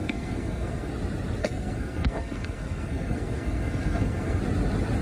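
2005 Dodge Ram's engine idling with a steady low rumble, plus a few light clicks, the loudest a little before two seconds in. The truck is running after its steering rack replacement.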